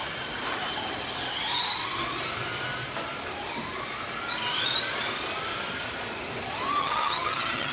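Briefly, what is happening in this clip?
Electric radio-controlled race cars lapping, their motors whining up in pitch again and again as they accelerate, several overlapping.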